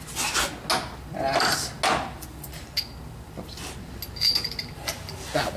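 Metal spark plug sockets being handled: a few short irregular clinks and rattles, with one sharper clink about four and a half seconds in that rings briefly.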